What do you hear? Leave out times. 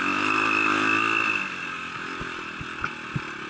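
Dirt bike engine revving up and down as the throttle is worked over rough ground, with scattered knocks and rattles from the bike.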